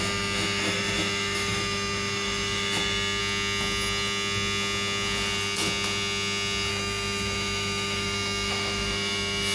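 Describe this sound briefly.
Steady electrical hum.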